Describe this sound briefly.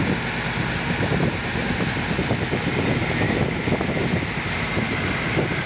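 Small wooden fishing boat's engine running steadily under way, with wind buffeting the microphone.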